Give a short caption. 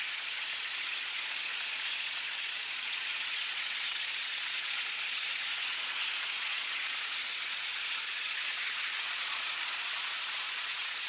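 Seasoned chicken pieces sizzling steadily in hot oil in a frying pan as they brown.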